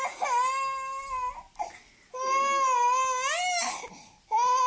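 A toddler crying in an angry tantrum: three long, high-pitched wails, each about a second and a half, with short breaths between them.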